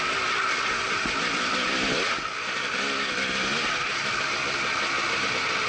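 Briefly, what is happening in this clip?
Dirt bike engine under way, its revs rising and falling with the throttle, under a loud, steady hiss of wind on the microphone.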